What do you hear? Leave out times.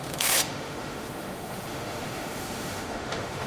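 Steady background noise with a few short, sharp knocks or clicks.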